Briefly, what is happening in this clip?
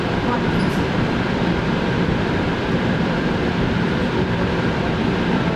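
Electric train running at speed, heard from inside the carriage: a steady rumble and rush of wheels on rail with a faint steady hum.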